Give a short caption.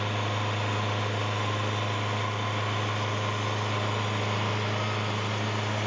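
Wood-Mizer portable sawmill's engine running steadily.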